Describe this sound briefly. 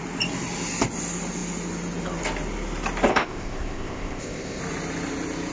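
Diesel engine of a JCB backhoe loader running steadily at idle. A few sharp knocks break in.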